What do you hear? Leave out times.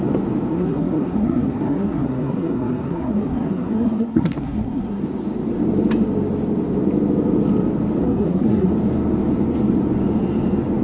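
A car being driven slowly, heard from inside the cabin: a steady low rumble of engine and tyres on the road.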